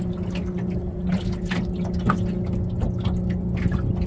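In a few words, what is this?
water lapping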